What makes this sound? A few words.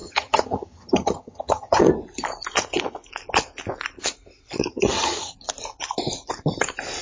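dog chewing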